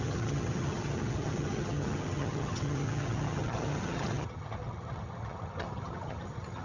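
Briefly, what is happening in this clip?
Steady heavy rain during a thunderstorm, with a low rumble of thunder underneath.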